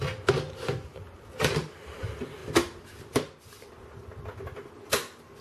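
Aluminium side panel of a Power Mac G5 being fitted back onto the case: irregular sharp clicks and knocks of metal on metal.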